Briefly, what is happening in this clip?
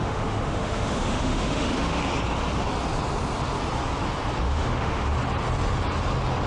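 Steady road noise of a car driving on an expressway.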